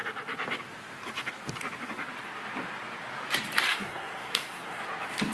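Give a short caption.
A large dog panting hard while play-wrestling with a cat, with scuffling and claw clicks on a hardwood floor.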